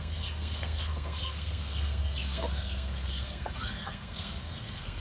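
Birds chirping: a steady stream of short, high, falling peeps, several a second, over a low steady hum.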